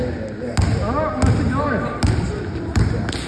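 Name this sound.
basketball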